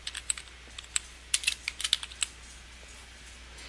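Computer keyboard being typed on: a quick, light run of key clicks that stops about two and a half seconds in.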